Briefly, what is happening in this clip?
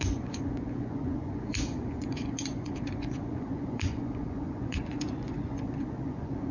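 Small plastic building-brick parts clicking as tyred wheels are pressed onto a toy truck: about five sharp clicks at uneven gaps, with some lighter ticks, over a faint steady low hum.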